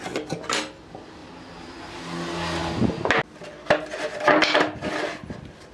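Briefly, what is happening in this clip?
Wooden boards being handled on a wooden workbench: several sharp knocks as they are set down or bumped together, and a couple of longer scraping rubs as wood slides across the bench.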